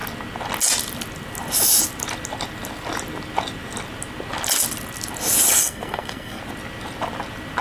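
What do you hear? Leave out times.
Spicy instant fire noodles being slurped and chewed.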